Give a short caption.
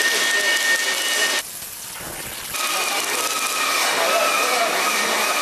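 Robotic arc welding with a DAIHEN D-Arc high-efficiency welding system on thick steel plate: a steady hiss and crackle of the welding arc.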